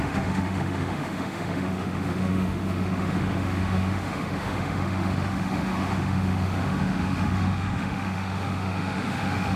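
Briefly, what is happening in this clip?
Rice combine harvester running: a steady engine drone with a low, slightly wavering hum and a wide mechanical rush over it.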